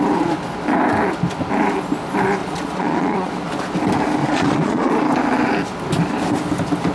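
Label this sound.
puppy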